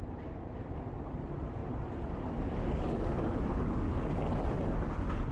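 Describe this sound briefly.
A motor vehicle driving past on a stone-paved street.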